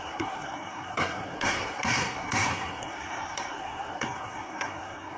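Hammer tapping the handles of two screwdrivers set against the ends of a snap ring on a Toyota C60 transmission shaft, driving the ring off the shaft. About seven sharp taps: four in quick succession, then three lighter ones spaced further apart.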